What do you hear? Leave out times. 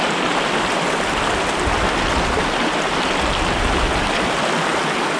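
Shallow mountain stream running over rocks and cobbles, a steady rushing of water from the riffle close by.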